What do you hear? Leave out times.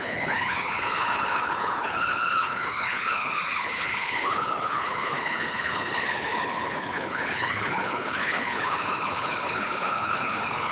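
Mine-train roller coaster running along its track, a steady rumble of the cars with wheels squealing on the rails in several overlapping high tones that rise and fall.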